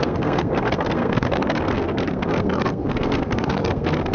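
Wind buffeting the microphone: a steady rushing noise with rapid, gusty flutter.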